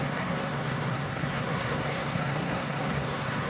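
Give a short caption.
KAMCO walk-behind crop reaper running steadily under load as it cuts through a dry crop, its small engine and cutter making a continuous mechanical drone.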